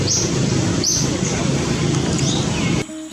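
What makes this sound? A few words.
bird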